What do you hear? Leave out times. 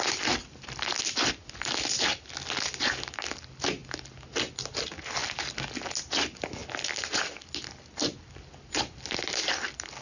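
Glossy slime with small foam beads being stretched, pulled and squeezed by hand, giving irregular wet crackles and pops.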